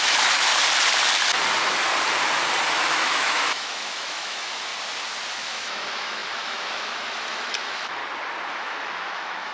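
Fountain jets splashing into a basin: a loud, steady rush of water. About three and a half seconds in it cuts suddenly to a quieter, steady street noise of road traffic.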